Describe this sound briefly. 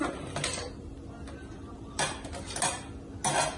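Metal spoon tapping and scraping against a plate as chopped onion and garlic are pushed off it into a cooking pot.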